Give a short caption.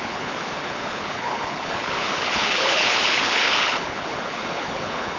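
A person blowing long breaths into a bundle of dried grass and char cloth to coax a glowing ember into flame.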